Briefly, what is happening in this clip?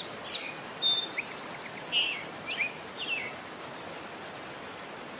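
Small birds chirping and twittering in scattered bursts over a steady background hiss.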